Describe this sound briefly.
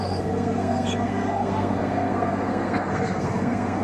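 Caterpillar wheel loader's diesel engine running under load, its pitch rising and falling as it is revved.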